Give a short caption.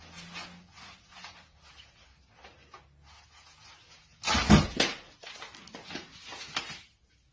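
Rustling as a padded envelope works through a door letterbox.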